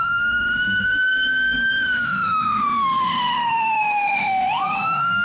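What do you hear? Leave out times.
Ambulance siren switching on and wailing very loudly. Its pitch climbs slowly, falls in a long slow glide.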